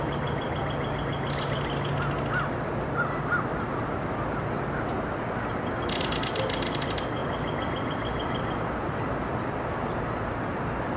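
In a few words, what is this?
kingfisher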